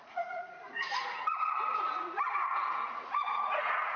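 A border collie giving a run of high-pitched, drawn-out yelping barks, about four in a row, each lasting close to a second, the excited calling of a dog working an agility course.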